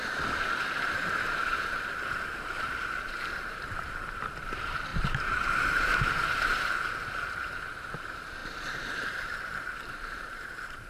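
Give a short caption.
Rushing whitewater around a kayak running river rapids, with paddle strokes and splashing, heard from a helmet-mounted camera.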